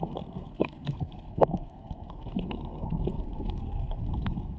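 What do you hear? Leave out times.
Underwater ambience picked up by a submerged camera: a muffled low rumble of moving water with frequent scattered clicks and crackles.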